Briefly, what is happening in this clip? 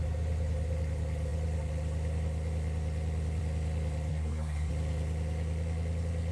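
BMW E92 M3's S65 4.0-litre V8 cold-starting through the M Performance exhaust.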